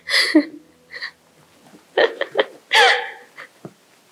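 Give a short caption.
A young woman sobbing: gasping, catching breaths and whimpers in broken bursts.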